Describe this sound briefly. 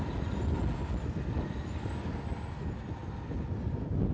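Heavy military truck's diesel engine running with a low rumble as it pulls a loaded lowboy trailer through snow.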